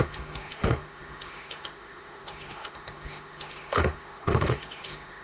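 Typing on a computer keyboard: light key taps throughout, with four louder, sharper strikes, two near the start and two about three and a half seconds in.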